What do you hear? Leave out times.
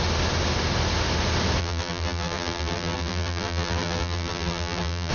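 Cabin noise of a single-engine propeller light aircraft in cruise: the engine and propeller drone as a steady low hum under an even rush of wind.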